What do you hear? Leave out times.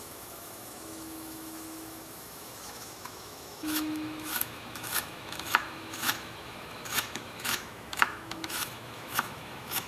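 Tiny knife chopping red onion on a miniature wooden cutting board.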